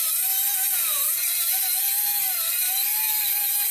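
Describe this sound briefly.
A power tool running, its whine dipping and recovering again and again as it is loaded.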